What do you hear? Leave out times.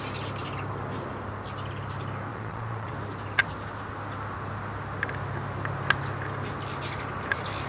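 Hummingbirds at feeders giving scattered short, sharp chips and squeaks, several in quick runs.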